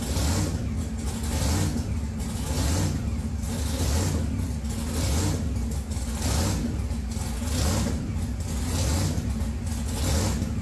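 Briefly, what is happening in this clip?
Supercharged engine of a custom pickup running in a garage.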